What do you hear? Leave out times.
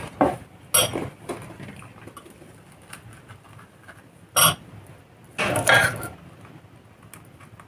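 Metal teaspoon scraping the soft crumb out of baked Yorkshire-pudding-style cakes and clinking against a bowl.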